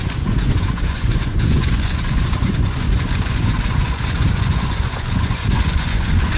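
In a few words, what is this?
wind noise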